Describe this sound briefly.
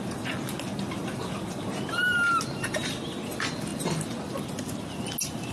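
Short, high animal chirps, each rising and falling, come now and then among light taps and clicks over a steady low background hum. A quick run of rapid chirps comes late on.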